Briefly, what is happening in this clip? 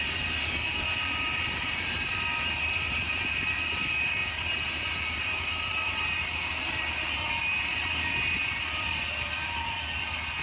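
Foley Belsaw circular sawmill's large circular blade cutting lengthwise through a big pine log as the carriage feeds it past, with the engine driving the mill running steadily under load. A steady, unbroken whine of the blade in the wood.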